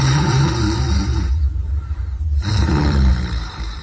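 A man snoring loudly in deep sleep: two long, rough snores, the second starting after a short pause about two and a half seconds in.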